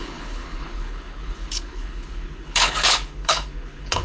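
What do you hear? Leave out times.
Thin steel bicycle disc brake rotors and a metal caliper clinking as they are handled.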